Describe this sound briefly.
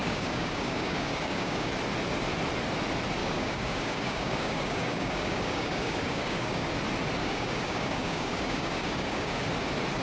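Glacial meltwater torrent rushing and cascading into a rock pothole in a narrow gorge: a steady, unbroken rush of white water.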